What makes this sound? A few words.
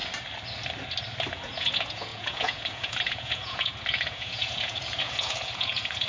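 frying oil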